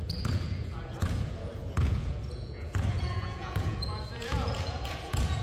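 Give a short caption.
Basketball game in an echoing gym: the ball bouncing on the hardwood court and players' feet moving, with players calling out to each other.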